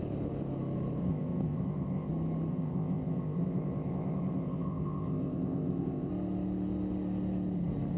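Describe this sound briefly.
The 1985 Buick Somerset TransAm/IMSA race car's engine running hard at high revs under race load.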